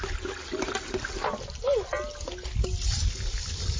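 Water trickling from a hose into a metal pot while hands wash dishes, with light splashing and a few short knocks.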